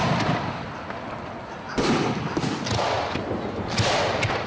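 Aerial fireworks bursting: about five sharp bangs spread over a few seconds, the loudest near the start and about one and a half seconds in, each trailing off as it fades.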